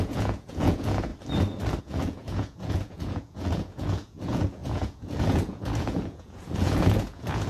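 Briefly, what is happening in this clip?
Inflatable vinyl ride-on toy being bounced on.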